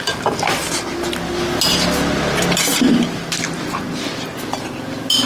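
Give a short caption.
Metal spoon clinking and scraping against a ceramic soup bowl, in irregular sharp clinks with quieter gaps between them.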